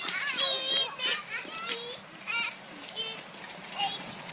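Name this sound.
children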